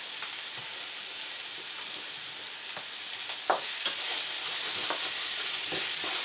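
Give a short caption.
Vegetables sizzling in hot oil in a non-stick frying pan, stir-fried with a wooden spatula that scrapes and knocks against the pan in quick irregular strokes.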